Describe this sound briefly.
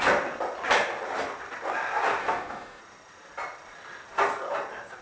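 Knocks, scrapes and thuds of a heavy old aquarium window pane being pried loose and shifted in its frame.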